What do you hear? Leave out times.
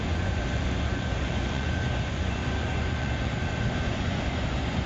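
LORAM rail grinder train running slowly past, its machinery making a loud, steady noise: a low rumble under a dense hiss, with a faint steady high whine.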